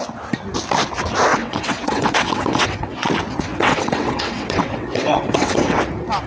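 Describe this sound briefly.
Doubles tennis on a clay court: sharp, irregular hits of racket on ball and ball bounces.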